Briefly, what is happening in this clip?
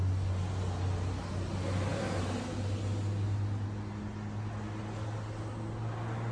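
Two cars pass by on a wet street, their tyre hiss swelling and fading one after the other, over a steady low hum.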